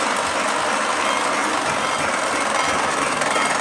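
Lionel Pennsylvania Flyer Lion Chief O-gauge electric toy steam train running around its track oval, a steady noise of motor and wheels on the rails.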